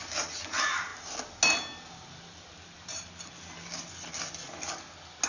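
Steel spatula scraping and stirring around a steel kadai of sugar syrup boiling for caramel, with sharp metal clacks about one and a half seconds in and twice near the end.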